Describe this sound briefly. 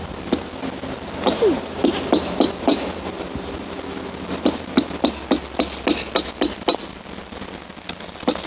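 Ice being chopped with a hand tool.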